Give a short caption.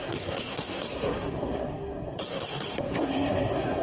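Paintball markers firing in an underground cave.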